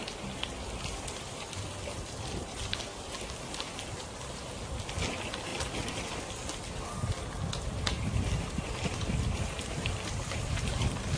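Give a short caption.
Bicycle tyres rolling over a crushed-gravel trail: a steady crackle of small stones with scattered sharp ticks.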